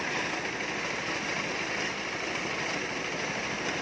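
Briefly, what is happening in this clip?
Engine-driven corn sheller running: the small engine and the belt-driven shelling drum make a steady, continuous mechanical din.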